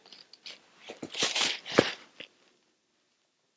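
A man drinking from a brown leather-covered flask: a few quiet, short swallowing and mouth sounds, the loudest about two seconds in.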